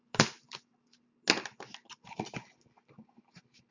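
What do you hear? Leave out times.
Packaging being torn and crinkled as a sealed case of trading-card boxes is opened: irregular bursts of tearing and rustling.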